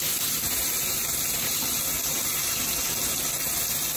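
Chicken and sliced onions sizzling steadily as they fry in hot mustard oil in an aluminium kadhai.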